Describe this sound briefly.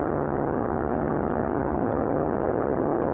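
The twin General Electric J79 turbojets of an F-4EJ Kai Phantom II climbing away after takeoff.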